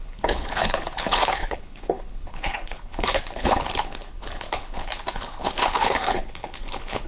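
Foil hockey card pack wrappers crinkling and rustling in irregular bursts as a stack of packs is handled and pulled from the cardboard box.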